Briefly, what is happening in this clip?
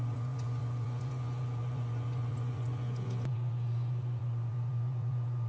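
Loud, steady low mechanical hum.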